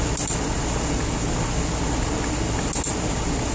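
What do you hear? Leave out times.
Computer mouse button clicking.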